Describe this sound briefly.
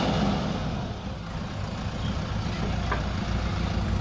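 JCB 3DX backhoe loader's diesel engine running steadily under load while it digs.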